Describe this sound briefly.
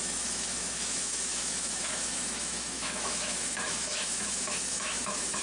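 A pat of butter sizzling as it melts in a hot, newer cast iron skillet, pushed around the pan with a spatula.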